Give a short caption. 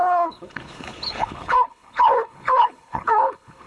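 Coonhound baying at a caged raccoon: one longer bawl.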